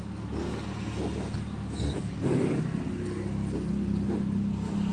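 A steady low mechanical hum, like an engine or motor running, growing louder about halfway through, with a short rustling burst in the middle.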